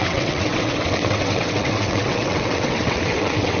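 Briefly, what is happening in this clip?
Irrigation water gushing out of an outlet pipe into an earth field channel: a steady rushing noise, with an engine running underneath it, typical of the pump feeding the pipe.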